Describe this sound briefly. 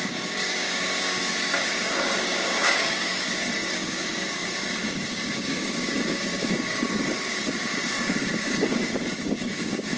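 Vibratory piling hammer on an excavator arm driving a steel sheet pile into the ground, a steady high-pitched mechanical whine under the machine's engine.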